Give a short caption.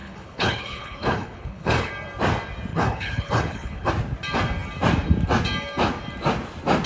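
Tweetsie Railroad No. 12, a three-foot-gauge 4-6-0 steam locomotive, working past with its bell ringing in a steady rhythm.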